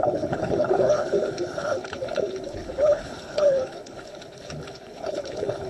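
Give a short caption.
Scuba diver breathing through a regulator underwater.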